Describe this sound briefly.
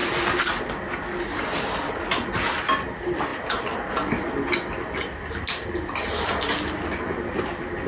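Close-up eating sounds as food is eaten by hand from a plate: chewing, with many scattered sharp clicks and light taps.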